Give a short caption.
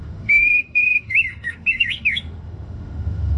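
Orange-headed thrush singing.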